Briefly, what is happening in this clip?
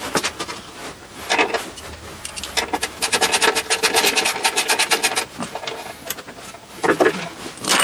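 Hand tools working the bolts of a Kohler K-series engine's sheet-metal flywheel housing: faint scrapes and clinks.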